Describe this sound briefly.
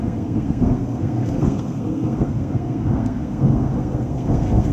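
Steady low rumble of road and engine noise inside a moving vehicle's cabin as its tyres run over a rough, cracked highway, with occasional thumps from bumps in the pavement.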